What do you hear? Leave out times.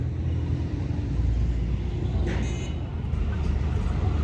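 Road traffic dominated by the low engine of a heavy truck driving past.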